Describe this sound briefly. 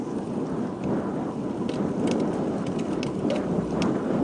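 Wind buffeting the camera microphone on a road bike moving at speed: a low, dense rush that grows louder, with scattered faint clicks over it.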